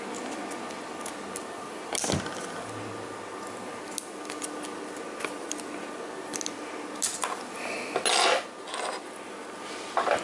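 Plastic parts of a mechanical keyboard switch being handled: scattered light clicks and taps, with one louder brief scrape about eight seconds in.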